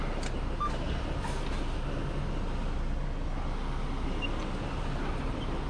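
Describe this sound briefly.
Semi tractor's diesel engine running steadily at low speed, heard inside the cab as the truck creeps through the yard.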